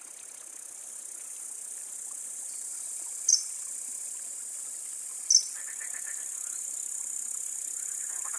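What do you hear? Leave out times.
Steady high-pitched chirring of crickets or other insects in wetland reeds.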